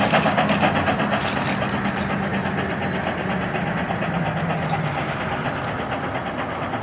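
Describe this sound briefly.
Ex-Canadian National 2-6-0 mogul steam locomotive No. 89 working a freight train, its exhaust chuffing in a fast, even beat that slowly fades.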